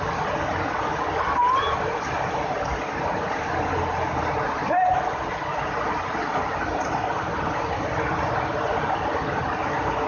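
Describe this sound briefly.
Steady rush of river water running over rocks in shallow rapids. A few short rising calls sound over it.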